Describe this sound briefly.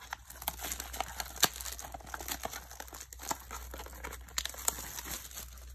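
A 2021 Panini Prestige football blaster box being torn open by hand: its plastic wrap and cardboard crinkle and rip in a long run of irregular small crackles.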